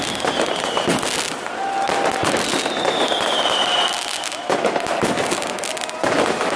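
Fireworks and firecrackers going off all around: a dense run of bangs and pops, with a high whistle sliding down in pitch about two and a half seconds in.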